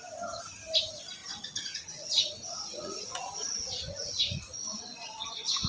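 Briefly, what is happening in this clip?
Small birds chirping in the background. Up close, a person is eating boiled snails, picking the meat out with a pin and chewing.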